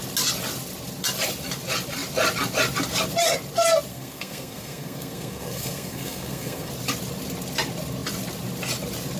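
Fried rice sizzling in a stainless steel wok while a long metal spoon stirs it, scraping and clinking against the pan. The strokes come thickly in the first half, the loudest pair ringing briefly about three and a half seconds in, then thin out to a few clinks over the steady sizzle.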